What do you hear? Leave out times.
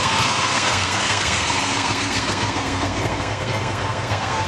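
Engines of classic cars and street rods rolling slowly past one after another, a steady low rumble mixed with broad road and outdoor noise.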